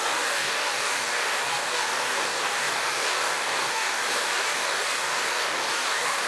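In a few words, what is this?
water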